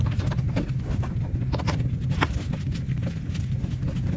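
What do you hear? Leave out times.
Scattered light clicks and taps of hand tools and small metal parts being handled on a small snowblower engine, over a steady low hum.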